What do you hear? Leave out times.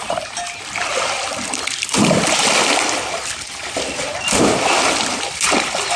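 Water splashing in a muddy fish pond as a cast net is thrown and worked. Three sharp splashes stand out.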